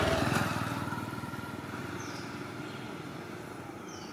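A motor vehicle passing on the road, its engine loudest at the start and fading away over the next few seconds.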